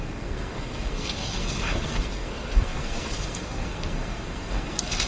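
Wind rumbling on the microphone, with a few brief splashes from a hooked fish thrashing at the side of the boat as it is landed.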